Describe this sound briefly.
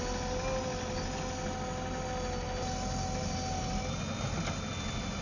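JCB backhoe loader's diesel engine running steadily under a low rumble.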